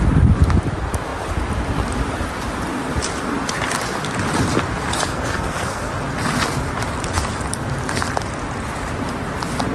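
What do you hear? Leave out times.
Strong wind gusting through the trees and buffeting the microphone.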